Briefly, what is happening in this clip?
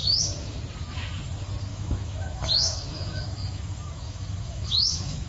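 Birds calling against a quiet rural background.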